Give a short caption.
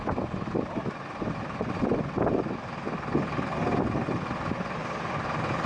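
Fuel tanker truck's engine running steadily as jet fuel is pumped through the hose into the aircraft, with wind buffeting the microphone in irregular gusts.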